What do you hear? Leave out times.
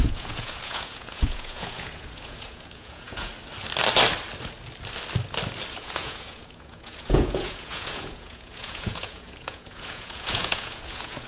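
Plastic wrap and bubble wrap crinkling and rustling in repeated swells as a large wrapped cabinet is handled and pulled from its cardboard box, with an occasional knock.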